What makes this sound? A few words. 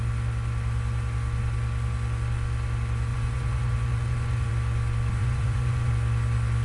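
electrical hum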